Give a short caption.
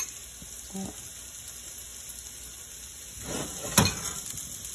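Steady sizzle of food frying in a pan, with a metal spoon scooping cooked rice out of a glass bowl.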